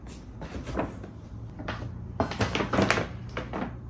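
Light knocks and rustling of small objects being handled and set down on a desk, a few about a second in and a denser cluster near the middle to late part.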